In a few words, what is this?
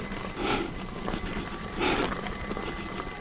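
breathing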